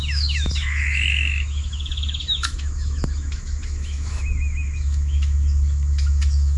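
Several wild birds calling from the riverside woods: quick trills, chirps and short falling notes, one after another. Under them runs a steady low rumble.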